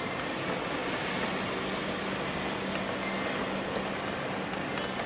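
Steady rain, an even hiss with a patter of drops, with a few faint wind-chime tones ringing now and then.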